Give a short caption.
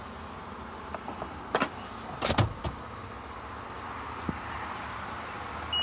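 Power tailgate of a 2021 Honda Passport.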